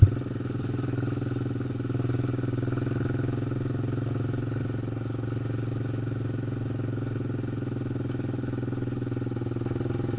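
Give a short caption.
Quad (ATV) engine running steadily as it rides along a gravel lane.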